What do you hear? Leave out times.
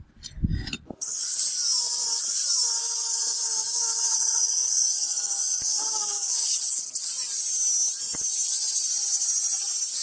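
A few faint knocks.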